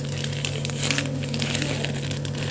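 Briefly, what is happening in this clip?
Plastic packet of cornflour crinkling as it is tipped and shaken over a bowl, the flour pouring out.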